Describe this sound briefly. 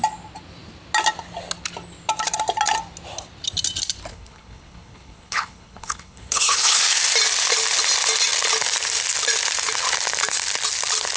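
Scattered knocks and clicks of cooking gear being handled.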